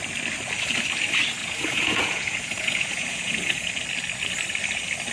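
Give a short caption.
Steady rushing of flowing water.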